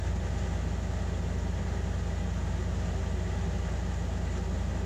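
A steady low hum with a faint even hiss over it, unchanging throughout.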